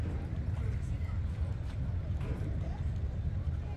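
River cruise boat's engine running with a low, steady rumble as the boat gets under way, with faint chatter of passengers on the deck.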